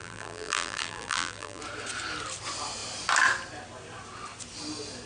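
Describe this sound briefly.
Light plastic clicks and handling noise as a USB cable is fitted into a small DJI wireless microphone to charge it.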